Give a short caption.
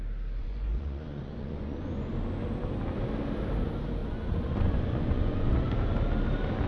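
Engine of a Cadillac Gage V-100 armored car, heard from inside the cabin.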